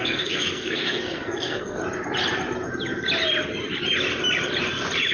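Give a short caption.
Small birds chirping faintly, a steady scatter of many short, quick chirps.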